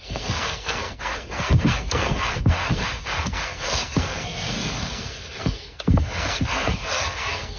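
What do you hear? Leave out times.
Bamboo-fibre scrub pad scrubbing a car's plastic interior trim panel wet with all-purpose cleaner, in quick irregular back-and-forth strokes broken by brief pauses. Later a cloth wipes the panel.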